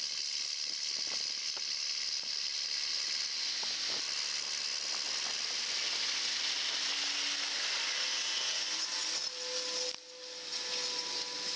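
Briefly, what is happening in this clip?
New Holland tractor engine running as it pulls a precision seed drill toward and past close by.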